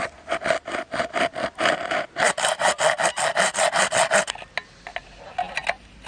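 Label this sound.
hand saw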